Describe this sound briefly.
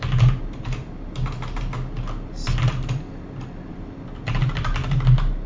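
Typing on a computer keyboard.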